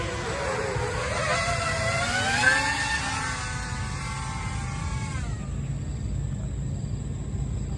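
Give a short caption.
Eachine Wizard X220 racing quadcopter in flight: its four 2205 2300KV brushless motors and propellers whine, the pitch rising and falling with the throttle.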